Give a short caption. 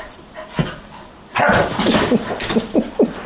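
A collie and a Belgian Tervuren puppy play-fighting, their dog vocal sounds coming in quick, irregular bursts.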